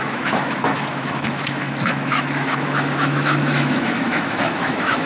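Staffordshire Bull Terrier puppy panting in a run of short, quick breaths, worn out from play.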